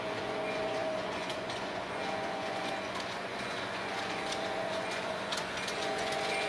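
O gauge MTH model train running on its track towards the listener: a steady rolling rumble with scattered clicks, growing louder as it nears, with a pitched tone coming and going every couple of seconds.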